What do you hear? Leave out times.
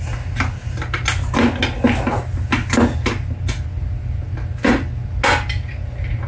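Scattered light clicks and taps of a screwdriver and fingers on a clear plastic distributor cap as its hold-down screws are tightened.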